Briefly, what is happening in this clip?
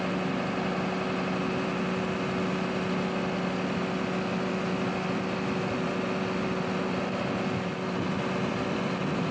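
Diesel engine of a fire-brigade turntable-ladder truck running steadily at a raised idle while the ladder is worked.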